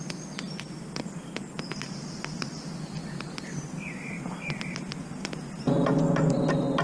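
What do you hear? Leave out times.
Birds chirping in woodland, with many sharp crackling clicks.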